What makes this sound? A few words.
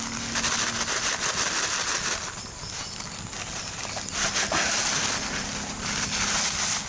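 rice pouring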